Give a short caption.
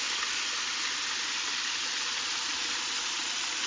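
Garden hose nozzle on its shower setting spraying into a round concrete pot of water: a steady, loud hiss of spray splashing onto the water surface.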